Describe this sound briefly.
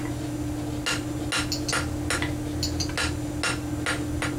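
Hand hammer striking a hot round steel bar on an anvil, rounding off a tapered end.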